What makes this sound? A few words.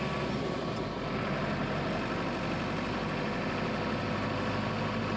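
diesel engine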